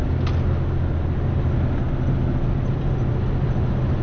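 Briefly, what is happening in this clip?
Heavy rigid truck's engine and road noise while driving along, a steady low drone with no gear change, and a few faint clicks.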